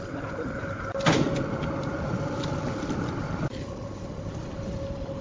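Sawmill machinery running with a steady hum, while a second machine runs from the start and cuts off suddenly about three and a half seconds in. A single sharp knock sounds about a second in.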